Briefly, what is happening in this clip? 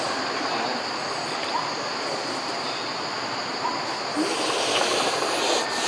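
Outdoor ambience: a steady high-pitched insect drone over a constant hiss, with a few faint ticks.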